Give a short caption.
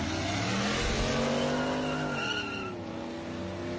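Drag-racing cars' and trucks' engines accelerating hard in a few edited clips, the pitch climbing during each pull.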